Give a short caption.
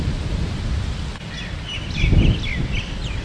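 Birds chirping in quick, short calls in two spells, over a steady low, uneven outdoor rumble.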